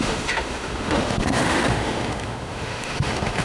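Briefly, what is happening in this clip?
Kitchen knife cutting through food on a cutting board.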